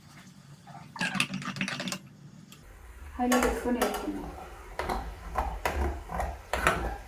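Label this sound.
frying pan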